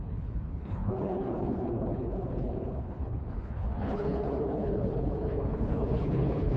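Steady low rumble with a humming drone that swells about half a second in and again about three and a half seconds in.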